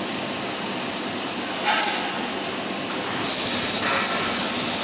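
Gas hissing at a CNC oxy-plasma gantry cutting machine. A steady hiss is broken by a short sharper hiss about two seconds in, then grows louder and higher about three and a half seconds in.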